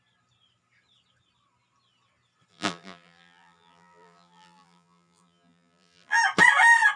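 A rooster crows once, a long call starting near the end. About two and a half seconds in there is a single sharp knock.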